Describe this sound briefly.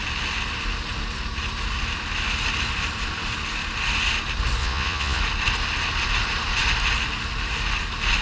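Quad bike (ATV) engine running steadily under way, with the rumble and hiss of tyres on loose gravel and sand.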